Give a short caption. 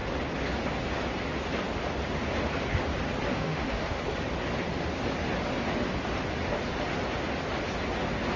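Rain falling steadily on a corrugated zinc roof: an even, unbroken hiss with no thunder.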